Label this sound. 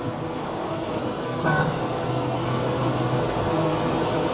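3D printer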